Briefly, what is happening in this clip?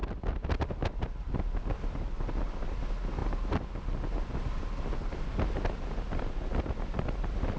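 Cabin sound of a Volkswagen MK5 GTI at speed: the turbocharged four-cylinder engine running under load, mixed with heavy wind and road noise on the microphone and many short clicks and knocks from the stripped interior.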